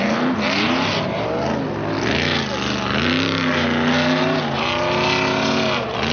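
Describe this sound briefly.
Off-road race car engines revving hard on a dirt course, their pitch rising and falling with the throttle.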